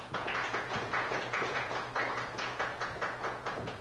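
Audience applauding, with many hands clapping at once, easing off a little toward the end.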